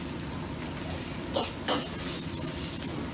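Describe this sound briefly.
Metal ladle scraping and clanking against a wok while fried rice is stir-fried over a wok burner, with sizzling and the steady rush of the flame.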